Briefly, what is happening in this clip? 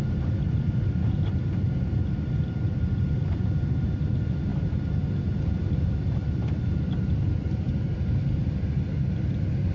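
Jet airliner cabin noise during the climb after takeoff: a steady, loud, low rumble of engines and airflow heard through the fuselage, with a faint steady whine above it.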